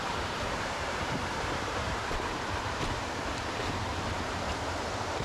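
Steady rush of flowing water, with a few faint knocks.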